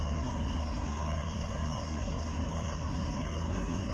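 A motorcycle engine runs steadily at cruising speed, with road noise from a rain-wet highway. Crickets chirp faintly underneath.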